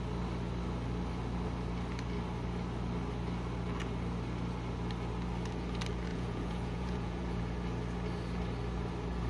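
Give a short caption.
Refrigeration unit of a rolled ice cream cold plate machine humming steadily, with a few faint taps from handling.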